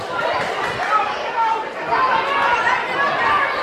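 Indistinct chatter of several people talking over one another, steady throughout.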